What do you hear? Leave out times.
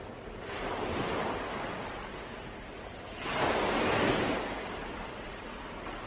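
Small birds chirping in short bursts, one call gliding upward.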